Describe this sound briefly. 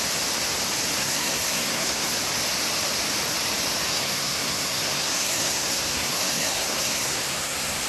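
Small mountain creek waterfall and cascade pouring over rocks.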